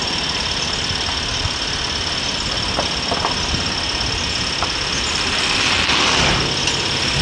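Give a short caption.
Steady engine and road noise from a motorcycle riding along an asphalt road.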